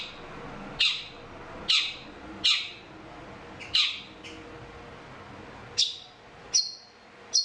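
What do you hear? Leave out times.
Long-tailed shrike singing: phrases of quick, sharp chattering notes broken by short pauses.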